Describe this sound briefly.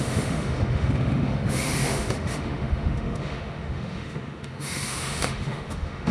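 Cordless drill running while driving screws at a treadmill's drive motor, with a few short clattering bursts as parts are handled.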